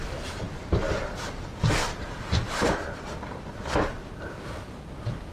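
Footsteps and paper rustling on a newspaper-covered floor: a handful of irregular steps and crinkles, the sharpest about three and a half seconds in.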